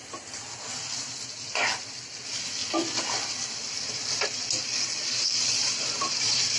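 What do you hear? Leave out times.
Duck meat sizzling in spice paste in a non-stick pot while a spatula stirs it, knocking and scraping against the pot now and then.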